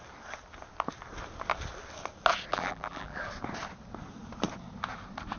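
Scattered taps and knocks from a lacrosse stick head working a ball on a lawn, irregular, with the loudest knock about two seconds in.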